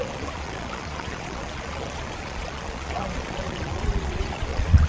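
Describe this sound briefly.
Water gurgling and trickling among shoreline rocks, with gusts of wind rumbling on the microphone.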